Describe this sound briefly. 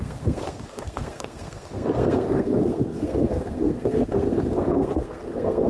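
Wind rushing over the microphone as a mountain bike rides a rough gravel road, mixed with the rumble of its tyres on loose stones.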